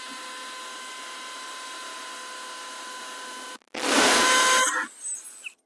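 Cordless drill running steadily on the wall, stopping just before four seconds in, then a louder burst of drilling for about a second and a short final burst near the end.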